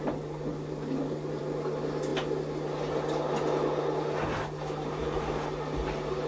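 Steady low hum and room noise, with a few faint clicks and knocks.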